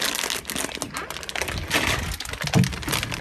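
Crackling, rustling handling noise from a phone's microphone being moved and rubbed about, with a dull thump about two and a half seconds in.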